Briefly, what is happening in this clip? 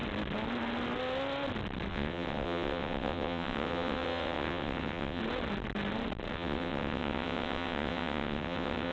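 Onboard sound of a Formula Student race car's engine running hard, its revs repeatedly climbing in short bursts and dropping back as the car accelerates and brakes between the cones of a slalom.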